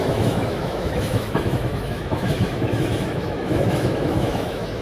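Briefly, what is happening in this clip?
Freight train of tank wagons rolling past: a steady rumble of steel wheels on the rails, with occasional clacks as wheels cross the rail joints.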